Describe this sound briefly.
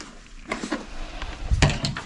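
Hand tools working on a bathroom wall outlet: a screwdriver backing out screws, with plastic and metal clicks, taps and scraping as a heat-damaged duplex receptacle is worked loose and pulled from its box.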